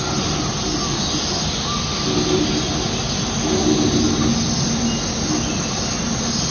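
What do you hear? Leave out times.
Steady high-pitched drone of cicadas, even and unbroken, with faint people's voices underneath.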